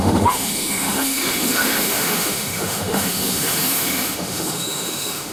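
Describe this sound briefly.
Diesel locomotive passing close by.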